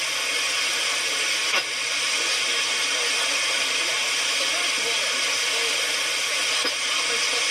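AM broadcast station on 880 kHz played through a software-defined radio receiver, mostly steady hiss and static with a newscaster's voice faint beneath it: a weak signal picked up by a small tuned loop antenna. A single click about one and a half seconds in.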